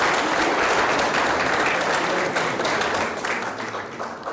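Audience applause: many people clapping, steady, then thinning out and fading in the last second.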